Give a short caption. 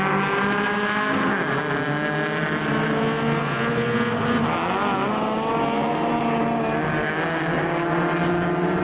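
Several rallycross cars racing together, their engines revving up and dropping repeatedly through gear changes and corners.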